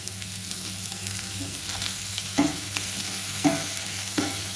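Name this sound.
frying pan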